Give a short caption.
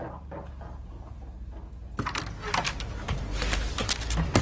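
Street sound.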